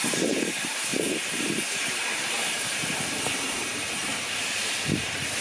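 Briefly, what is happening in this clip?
1910 SLM steam rotary snowplough Xrotd 9213 under steam, its snow-clearing wheel turning: a steady steam hiss.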